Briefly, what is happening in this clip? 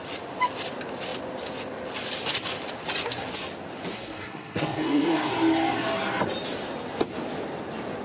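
CNC transformer oil duct bonding machine running: a steady mechanical hum with repeated clicks and knocks from its moving parts.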